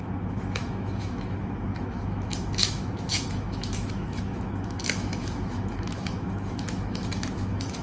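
Thin plastic wrapping crinkling in the fingers as a small packaged accessory is unwrapped: a run of irregular sharp crackles, with a few louder ones in the middle, over a low steady hum.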